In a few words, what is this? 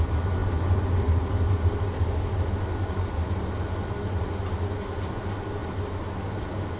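jet engine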